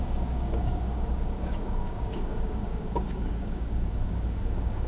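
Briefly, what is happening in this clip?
Steady low rumble of a car idling, heard from inside its cabin.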